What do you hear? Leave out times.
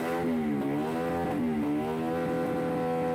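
Yamaha-based racing underbone motorcycle engines free-revving on a paddock stand.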